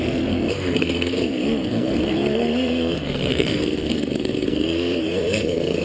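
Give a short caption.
Motocross bike engine, heard close up from a camera on the bike, revving hard and steadily, its pitch climbing and dropping again and again as the rider works the throttle.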